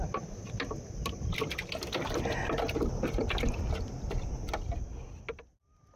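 Irregular light clicks and knocks, several a second at their busiest, over a steady high hiss; the sound cuts out abruptly near the end.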